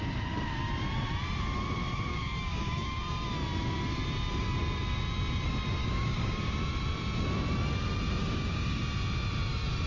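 FPV quadcopter's brushless motors whining, heard from the onboard GoPro, over wind rushing across the microphone. The whine drops in pitch just after the start as the throttle eases, then holds nearly steady.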